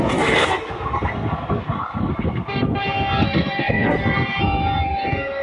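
Passenger coaches rumbling and clattering past on the rails, with wheel-on-rail noise. About three seconds in, a JMP-shed ALCO diesel locomotive's horn starts a long blast of several notes at once. The horn runs on after the wheel noise fades near the end.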